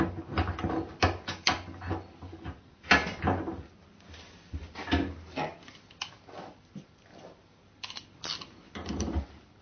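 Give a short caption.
Intermittent rustling and light metal clicks from gloved hands working on a motorcycle brake caliper: a hex key on its bolts and a rag wiping it.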